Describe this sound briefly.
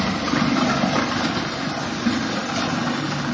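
Sonalika RX90 4x4 tractor engine running steadily under load while driving a Landforce PTO mulcher that shreds crop stubble, a low engine hum under a dense rushing whir.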